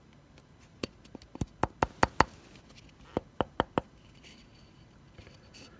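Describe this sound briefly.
Small clear plastic screw-cap jars and their white caps being handled: scattered sharp plastic clicks and taps.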